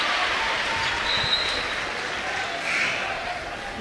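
Gymnasium crowd applauding and cheering, a steady mix of clapping and voices that eases off slowly.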